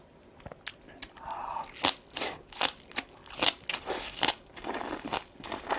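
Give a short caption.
A person chewing food close to a clip-on microphone.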